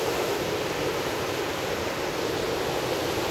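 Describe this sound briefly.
Small surf breaking and washing up on a sandy beach.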